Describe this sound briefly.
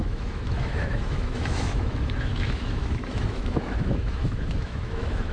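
Wind buffeting a GoPro Hero 8 Black's microphone while riding a mountain bike, a steady low rumble, with the tyres rolling over dirt and dry leaves and scattered small knocks and rattles from the bike over bumps.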